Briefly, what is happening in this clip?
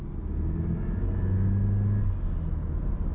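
Mitsubishi ASX II's 1.3-litre four-cylinder petrol engine heard from inside the cabin under a steady road and tyre rumble.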